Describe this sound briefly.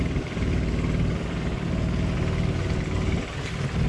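Motorboat engine running steadily as the boat travels across choppy lake water, a continuous low hum.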